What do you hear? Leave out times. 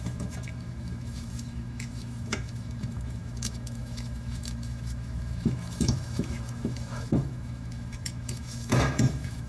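Small metallic clicks and taps as a pick works the little springs out of a starter motor's overrunning clutch drive.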